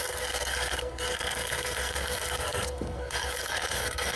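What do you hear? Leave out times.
Stick-welding arc from a Power Fist 110 inverter arc welder.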